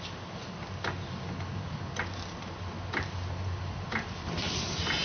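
Hydraulic floor jack being pumped by its long handle, a sharp click about once a second with each stroke as it lifts the rear of a car. A short hissing noise comes in near the end.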